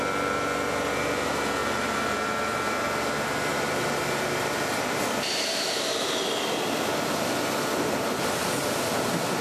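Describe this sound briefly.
VC999 automatic belt vacuum chamber packaging machine running with a loud, steady mechanical noise and held humming tones.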